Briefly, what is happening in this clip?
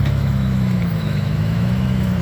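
Rock crawler buggy's engine revving up and down as it works over rocks.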